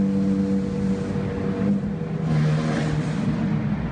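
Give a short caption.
Supercar engines running in a road tunnel, heard from inside a car alongside.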